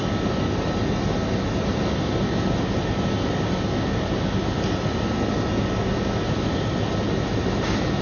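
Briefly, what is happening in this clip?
Steady drone of running machinery.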